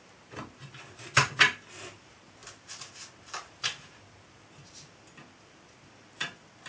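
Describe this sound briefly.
Irregular clicks, taps and light knocks of small metal parts being handled and fitted together by hand on a workbench.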